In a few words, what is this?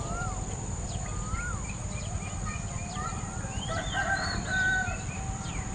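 rooster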